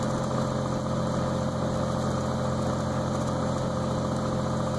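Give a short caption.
Cessna Turbo 182T's turbocharged six-cylinder Lycoming engine and propeller droning steadily, heard from inside the cabin during final approach.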